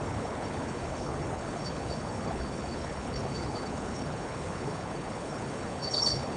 Trèves, France - The bell and Lola
Early on the morning, I recorded the bell. It was a so bad bad bell that I called it the cauldron ! Lola, a small dog, came to see the recorder and after came to see my breakfast (if it was good ?). The Trevezel, the river very near, makes noise, but I really wanted to record the bell that ringed all night as I was trying to sleep, and two times every hour please !
(And Lola had brakfast ;-)